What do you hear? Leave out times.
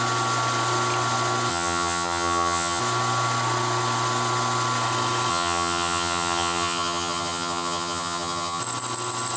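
Benchtop milling machine switched on and running steadily, its four-flute end mill cutting into thin aluminium angle held in the vise.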